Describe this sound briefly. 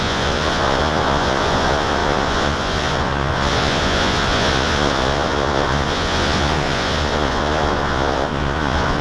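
Loud, steady wind rushing over the microphone of a camera carried by a paraglider in flight.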